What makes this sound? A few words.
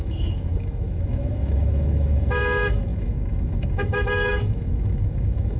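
car horn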